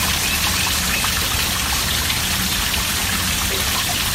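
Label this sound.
stream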